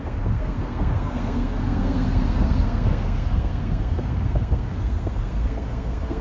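A motor vehicle passing close by on a city street, its engine and tyre noise swelling to a peak about two to three seconds in and then easing off, over steady traffic noise.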